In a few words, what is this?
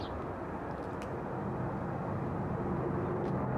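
engine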